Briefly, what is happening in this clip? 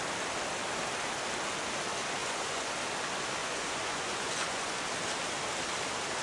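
Mountain river rushing over a bed of boulders and stones: a steady, unbroken rush of water.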